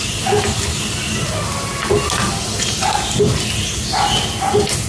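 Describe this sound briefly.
Pork belly slices sizzling gently in shallow oil over low heat as they finish frying golden.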